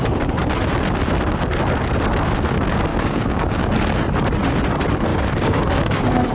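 Motorcycle riding at road speed: a steady rush of wind buffeting the microphone, with engine noise running underneath.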